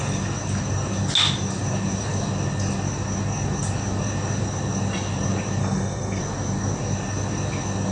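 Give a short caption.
A steady high-pitched whine and a low hum in the background, broken by a few short clicks and knocks of eating by hand from a metal bowl.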